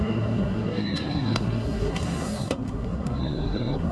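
Car driving, heard from inside the cabin: a steady low road and engine rumble, with a faint high tone coming and going and a few light clicks.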